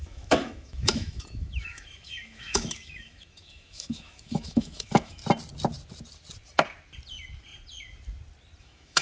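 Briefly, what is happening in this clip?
Large knife chopping through a goat carcass on a table.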